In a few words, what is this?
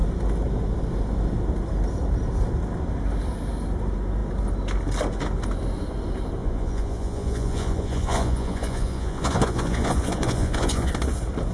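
off-road vehicle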